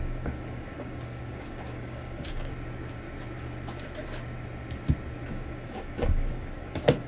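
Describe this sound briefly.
Foil trading-card packs being torn open and crinkled by hand, with scattered sharp rustles and clicks of cardboard and cards being handled.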